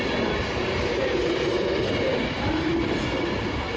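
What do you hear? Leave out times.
Class 390 Pendolino electric train running slowly past at the platform as it arrives.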